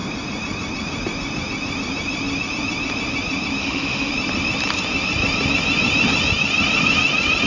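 Thameslink Class 700 electric multiple unit pulling away, its traction equipment giving a steady high whine over a low rumble of wheels on the track. It grows louder in the last few seconds as the end of the train comes past.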